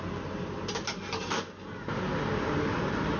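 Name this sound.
street ambience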